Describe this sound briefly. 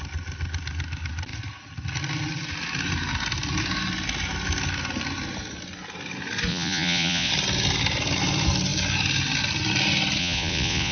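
Bachmann N scale Brill trolley running on its track: the small electric motor and worm drive whir steadily, together with its wheels rolling on the rails.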